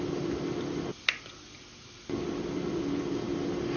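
A single sharp click of a button being pressed on a Philips Hue Dimmer Switch V2, switching the lights off. Under it is a faint steady hum, which cuts out for about a second around the click.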